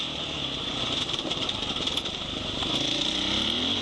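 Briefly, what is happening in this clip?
Husqvarna 501 Enduro's single-cylinder four-stroke engine under way on a trail, its note rising and falling with the throttle, with several rising sweeps as the bike accelerates.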